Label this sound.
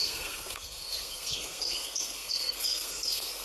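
songbird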